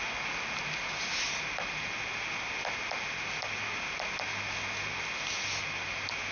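Stylus tip tapping and clicking against the ASUS Eee PC T101MT's touchscreen glass while handwriting. The sharp ticks come irregularly, about a dozen of them, a few in quick pairs.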